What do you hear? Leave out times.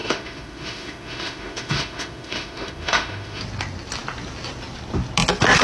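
Forks clicking against ceramic bowls during a meal.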